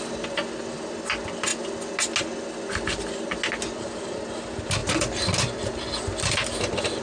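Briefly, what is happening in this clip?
A chef's knife chopping peeled cassava root into chips on a cutting board.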